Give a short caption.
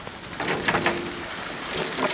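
Skis hissing and scraping over packed snow while being towed up a surface drag lift, with a steady crackle of fine ticks.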